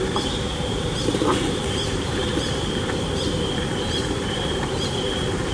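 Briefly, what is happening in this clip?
Tree frogs calling in a steady, high-pitched chorus.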